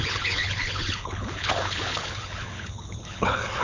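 Water trickling and lapping around a plastic sit-on-top fishing kayak, with light handling noise from the angler while a hooked bass pulls on the line.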